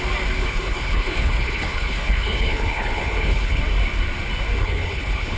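Steady rumbling and rushing noise of a moving open-air train car, with wind buffeting the microphone.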